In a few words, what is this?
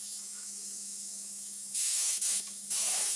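spray gun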